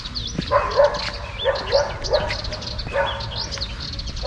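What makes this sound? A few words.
dog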